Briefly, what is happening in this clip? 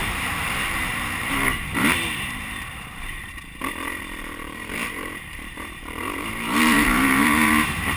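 Motocross bike engine revving hard and easing off over and over as it is ridden through the gears, its pitch climbing and dropping.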